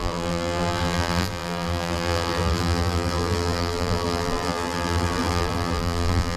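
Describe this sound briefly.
Sport motorcycle engine running hard at speed, heard from a camera mounted on the bike under heavy wind rush.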